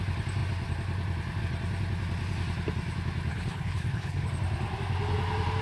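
Side-by-side UTV engine running at low revs as it crawls over boulders. About four and a half seconds in, a whine rises in pitch and holds as throttle is added, and a single sharp knock sounds near the end as a front tyre climbs a rock.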